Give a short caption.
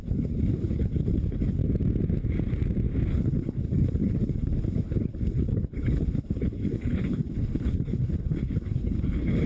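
Vekoma motorbike coaster train running along its track at speed, a continuous loud rumble mixed with wind buffeting the onboard camera's microphone.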